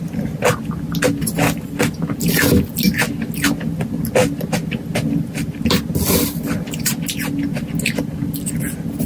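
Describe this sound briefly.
Crunchy chewing of granola and a wooden spoon scraping and clicking against a glass bowl of yogurt, in many irregular short crunches and clicks over a steady low hum.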